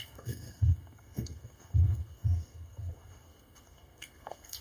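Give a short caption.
Hands handling a bunch of bananas and pulling one off the bunch: scattered soft clicks and a few dull thumps.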